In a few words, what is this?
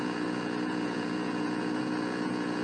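hum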